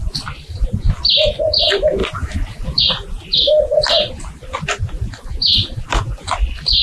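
Birds calling in the background, a short phrase of high chirps with lower notes repeated about every two seconds. A few sharp clicks, one louder about six seconds in, come from hands digging through root-bound potting soil.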